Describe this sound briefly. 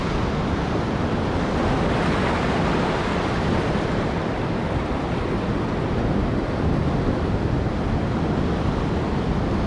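Heavy surf breaking on a rocky shore.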